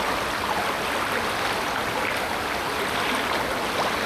A binaural project.
Headphones recommended for best listening experience.
A personally "defined" 400 Meter space of the Ilm river revealing its diverse tones, forms and gestures. The night peripheral ambience is relatively calm so there is less masking of the space.
Recording technology: Soundman OKM, Zoom F4.